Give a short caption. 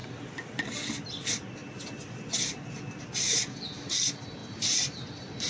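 A new fuel water separator filter (Racor R90-type element with its clear bowl) being turned by hand: about six short rasping rubs as the parts are twisted together, over a steady low background hum.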